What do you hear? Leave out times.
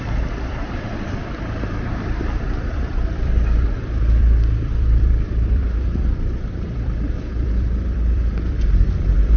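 Passing car traffic.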